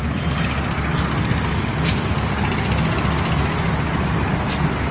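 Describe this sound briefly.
Steady low outdoor rumble with a few faint clicks.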